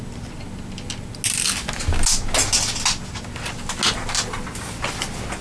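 A run of rustles and sharp clicks, loudest about two seconds in, then a few scattered ticks, from small items being handled and moved on a workbench.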